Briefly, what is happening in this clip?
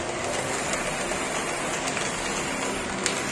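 HO-scale model train (IHC/Mehano 4-8-2 Mountain steam locomotive hauling passenger coaches) running along the track: a faint, steady rattle of wheels and motor with a few small clicks.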